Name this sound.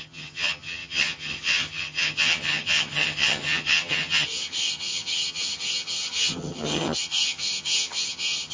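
rasp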